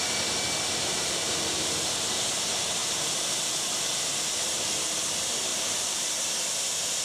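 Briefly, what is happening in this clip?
Boeing 757-200 jet engines at taxi thrust, a steady high-pitched whine and rush as the airliner taxis past.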